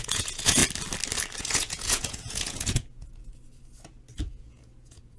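Foil wrapper of a football card pack being torn open and crinkled for about three seconds, then a few faint clicks as the cards are handled.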